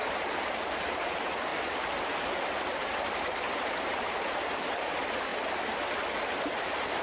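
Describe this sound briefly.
Steady, even rush of flowing water, a stream ambience.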